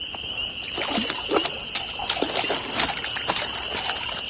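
Hooked chain pickerel splashing at the lake surface as it is fought in on the line, small irregular splashes and trickling water.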